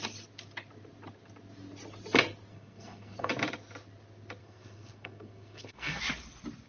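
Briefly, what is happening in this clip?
Wooden jigs and shop parts being handled.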